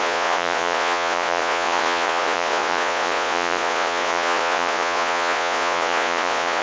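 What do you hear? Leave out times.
Shallow river water flowing steadily, a continuous rushing sound that stays even throughout.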